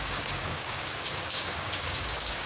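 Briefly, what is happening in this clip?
Steady rain falling on paving: an even hiss dotted with many separate drop ticks and splashes.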